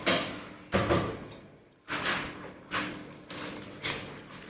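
Roasted peanuts being sprinkled by hand onto bowls of pig-blood pudding on an aluminium tray: a string of faint, sudden taps, each fading quickly, roughly one or two a second.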